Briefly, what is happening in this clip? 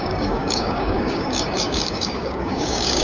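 Fly reel's click-and-pawl drag ticking in short, scattered runs of high clicks as line comes off the spool.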